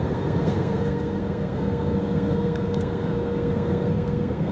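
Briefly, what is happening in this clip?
Jet airliner's engines at takeoff power during the takeoff roll, heard inside the cabin.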